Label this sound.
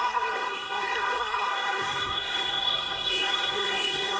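car horn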